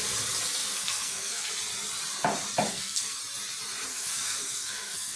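Wet green masala paste of garlic, ginger, chilli and coriander sizzling loudly in hot oil in a metal kadhai, a steady hiss that eases a little toward the end. Two knocks of the ladle against the pan a little under halfway through.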